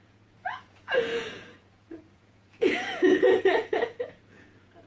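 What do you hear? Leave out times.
A man laughing in four short bouts.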